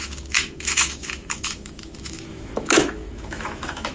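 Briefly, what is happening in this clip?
Plastic toy fruit and vegetables being cut apart with a wooden toy knife: a run of sharp clicks and taps of wood on plastic in short clusters, with brief rasps as the Velcro-joined halves pull apart.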